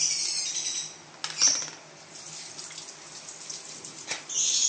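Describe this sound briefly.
Birds chirping and calling, in two long bouts of high, warbling calls, over a steady low hum. Short scraping and tearing sounds come from a kitchen knife peeling the tough sheaths off fresh bamboo shoots.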